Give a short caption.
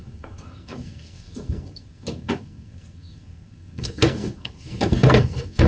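Irregular knocks, rubs and rustles of plastic toys and wooden boards being handled and shifted by hand.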